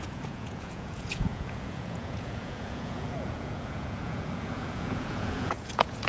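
Steady low outdoor rumble with no clear source, with a single faint click about a second in.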